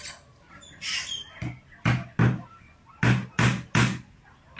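Hammer driving a nail into a wooden board with sharp, separate blows. A light tap comes first, then two blows about two seconds in, then three more evenly spaced about a third of a second apart.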